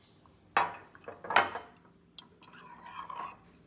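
A metal knife clinks against a glass jar of strawberry conserve, with four sharp clinks in the first two and a half seconds, the third the loudest, followed by softer scraping as the conserve is scooped out.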